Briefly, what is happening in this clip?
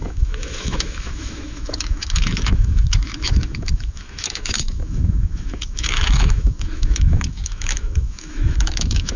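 Via ferrata lanyard carabiners clicking and clinking against the steel cable and each other, over scuffs and knocks of the climber against the rock.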